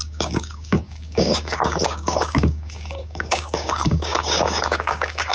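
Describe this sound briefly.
A French bulldog biting into and chewing okra stuffed with meat: irregular crunching bites and chewing in runs, with short pauses between mouthfuls.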